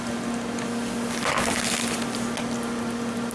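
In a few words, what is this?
food filling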